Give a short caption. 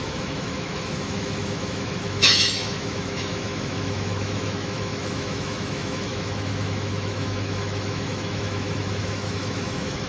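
DMG Mori NLX2000SY CNC lathe running, heard through its closed guard door: a steady machine hum and whir.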